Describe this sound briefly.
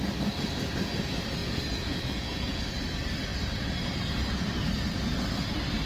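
Manifest freight train's cars (tank cars, covered hoppers, boxcars) rolling past on steel wheels in a steady, loud rumble, with strong wind buffeting the microphone.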